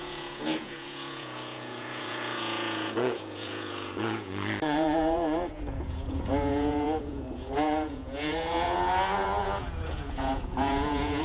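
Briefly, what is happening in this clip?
Class 10 off-road race car engines revving hard, their pitch climbing and dropping repeatedly through gear changes and throttle lifts.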